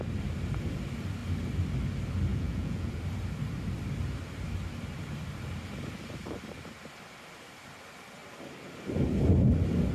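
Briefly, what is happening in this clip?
Heavy rain falling as a steady hiss, with low rolls of thunder swelling and fading under it.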